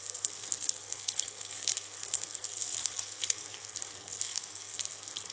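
Drumstick (moringa) pieces, dried red chillies and curry leaves frying in hot oil in a kadai: a steady sizzle with scattered crackles.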